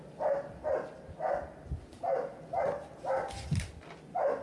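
An animal calling over and over, about two short calls a second. About three and a half seconds in, a single sharp rustle as a picture-book page is turned.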